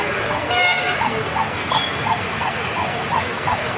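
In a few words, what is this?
siren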